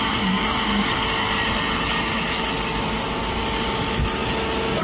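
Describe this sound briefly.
Chopped-straw bagging baler running with a steady machine hum.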